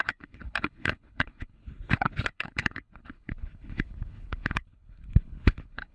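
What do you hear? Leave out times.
Irregular scrapes, rustles and sharp clicks of handling noise on a GoPro harnessed to a dog's back, as the dog shifts about and is petted.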